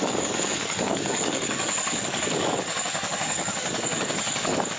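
CH-47 Chinook tandem-rotor helicopter running on the ground with both rotors turning ahead of takeoff: loud, steady rotor and twin-turboshaft noise over a constant high turbine whine.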